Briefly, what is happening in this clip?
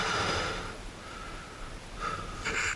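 A dirt-bike rider breathing heavily, short breaths in and out.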